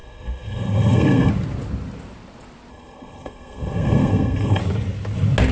Sound effects > Objects / House appliances
opening and closing sound of a desk drawer
close, opening, desk, open, furniture, cabinet, sliding, drawer, kitchen